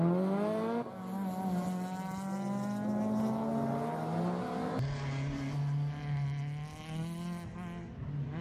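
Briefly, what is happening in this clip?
Subaru Impreza WRX STI rally car's turbocharged flat-four engine driven hard on a race track. The engine note climbs as it revs and drops back at each gear change and lift-off.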